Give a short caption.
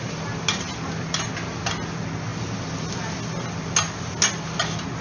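Metal spatulas scraping and clacking irregularly on a Mongolian barbecue flat-top griddle as food is stir-fried, over a steady sizzle and a low hum.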